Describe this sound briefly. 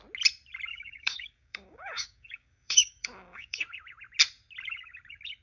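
Male budgerigar warbling and chattering: fast trilled phrases mixed with sharp clicks, chirps and swooping whistles.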